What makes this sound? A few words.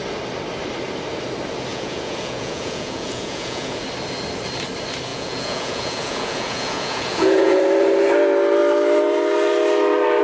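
steam whistle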